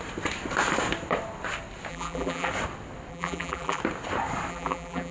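Folding cot being unfolded by hand: its fabric rustling and its metal frame knocking and clicking irregularly, with a few sharper clicks among the rustle.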